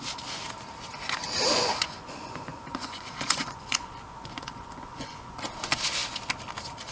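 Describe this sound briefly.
A sheet of origami paper being folded and creased by hand: irregular crinkles and rustles with short scratchy strokes as the folds are pressed flat.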